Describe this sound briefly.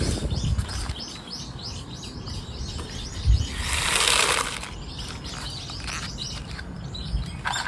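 Repotting handling sounds: a thin plastic pot squeezed and turned in the hands, the granular bonsai soil inside rattling and crunching.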